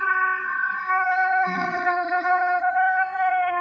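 A man crying in one long, unbroken wail, held at nearly the same pitch.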